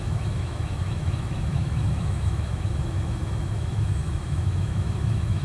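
Outdoor woodland ambience: a steady low rumble with a few faint high bird chirps, about two and three and a half seconds in.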